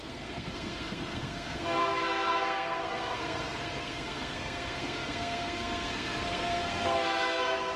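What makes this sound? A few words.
train horn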